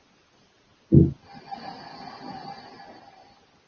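A person's deep breathing during an abdominal breathing exercise: a short, sharp puff of breath about a second in, then a faint, airy breath lasting about two seconds.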